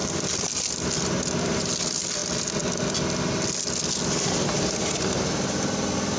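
Plastic bag and wrapping crinkling and rustling as hands pull it back from a new rear differential unit, swelling a few times as it is handled.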